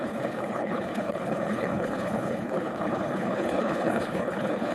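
Homemade 3/4-inch pipe propane burner firing into a small coffee-can forge, its flame running with a steady, even rush.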